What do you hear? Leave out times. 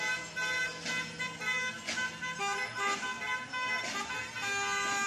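Car horns honking from a line of passing cars over traffic noise.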